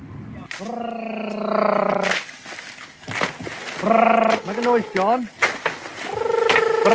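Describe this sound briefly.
Beaters calling out in long, drawn-out wordless shouts as they push through cover, over the crackle and snap of dry stalks being trampled and brushed aside.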